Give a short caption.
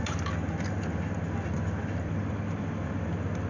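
Steady low background hum and rumble.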